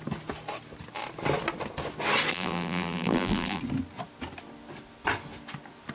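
Cardboard scraping and rubbing as a boxed marker set is slid out of a cardboard shipping box, with a dull thump about halfway through and a sharp knock near the end.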